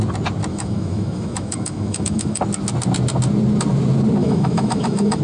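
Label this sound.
screwdriver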